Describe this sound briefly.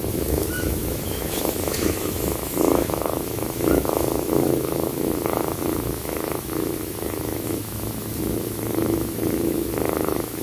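Young orange tabby kitten purring steadily while asleep.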